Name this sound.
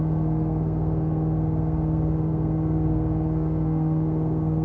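diesel engine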